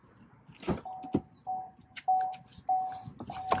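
Chevy Bolt's in-cabin warning chime beeping five times at one steady pitch, a little over half a second apart. A couple of sharp clicks come just before and around the first beep.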